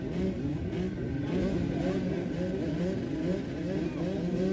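Several motocross bikes' engines revving, their pitch rising and falling over and over, overlapping one another. Near the end one engine settles into a steady held note.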